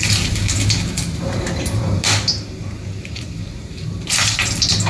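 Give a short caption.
Spices and dried red chillies frying in hot mustard oil in a kadai, with a spatula clicking and scraping against the pan.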